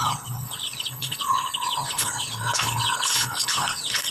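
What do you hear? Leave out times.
Small birds chirping in rapid runs of short, high, falling notes over a steady high insect whine, with scattered sharp clicks and taps throughout.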